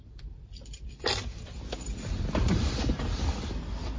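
Keys jingling faintly, then one sharp loud click about a second in, followed by rustling and louder outside noise as a car door opens and someone climbs out of the car.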